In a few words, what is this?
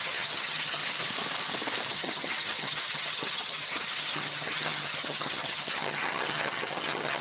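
rain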